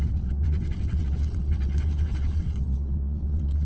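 Steady low rumble inside a parked car's cabin, with faint scratching of a scratch-off lottery ticket being rubbed during the first couple of seconds.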